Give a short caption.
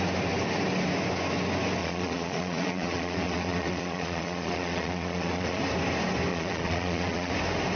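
Rice combine harvester running steadily while cutting and feeding ripe rice, heard from the operator's seat: an even engine hum under the dense noise of the cutting and threshing machinery.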